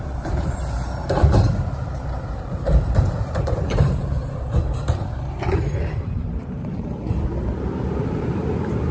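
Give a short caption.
Automated side-loader refuse truck's diesel engine running in a steady low rumble.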